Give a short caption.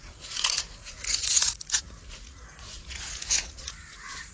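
Biting into and chewing a raw sugarcane stalk, tearing off the fibrous rind with the teeth. Crunchy bites come in several short bursts.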